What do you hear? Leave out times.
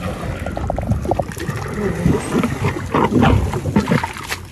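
African elephants drinking at a waterhole: water dribbling and splashing as their trunks draw it up and empty it into their mouths, with irregular low thuds.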